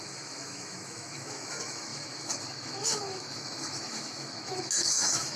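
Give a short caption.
Metal spatula stirring and scraping thick curry masala in a metal pan: a faint steady hiss.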